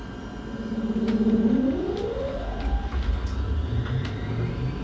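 Electric S-Bahn train pulling away from standstill, heard from on board. Its traction drive whines in a pitch that rises as it accelerates, with a second, higher whine climbing later. Under it a low rolling rumble builds, with a few sharp clicks.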